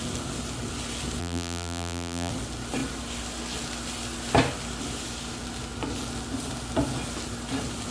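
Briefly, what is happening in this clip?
Cauliflower rice sizzling in a nonstick frying pan while a wooden spatula stirs and scrapes it around the pan, over a steady hum.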